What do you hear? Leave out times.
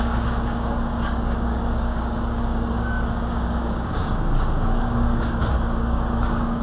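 Mercedes-Benz Citaro C2 city bus idling steadily at a stop, heard from behind.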